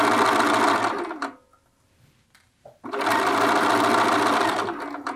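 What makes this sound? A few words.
sewing machine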